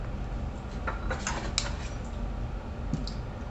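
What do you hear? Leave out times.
Scattered light clicks and clinks of kitchen utensils and containers being handled on a counter.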